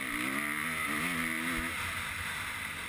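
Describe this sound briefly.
Honda CRF450 motocross bike's single-cylinder four-stroke engine on track, heard from the rider's helmet camera, revving hard and rising and falling in pitch through the gears.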